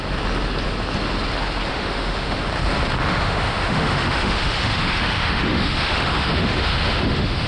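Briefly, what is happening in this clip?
Heavy rain falling steadily and loudly, with gusts of wind buffeting the microphone in uneven low surges.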